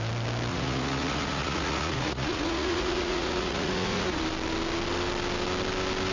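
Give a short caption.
Pit bike's single-cylinder engine heard from a camera mounted on the racing bike, revs climbing and falling over and over as it accelerates and brakes through corners.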